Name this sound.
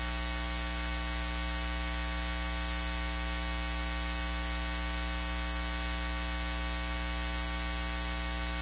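mains hum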